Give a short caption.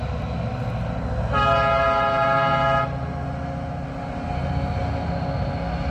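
Train passing with a low, steady rumble.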